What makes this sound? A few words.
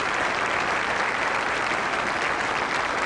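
applause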